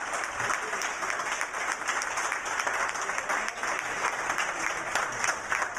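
A roomful of people applauding: many hands clapping in a dense, steady patter.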